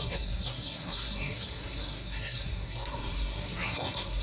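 Chickens clucking faintly, with many short, high, falling chirps.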